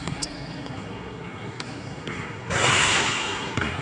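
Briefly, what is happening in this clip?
Basketball bouncing on a hardwood gym floor: a string of sharp, irregularly spaced thuds.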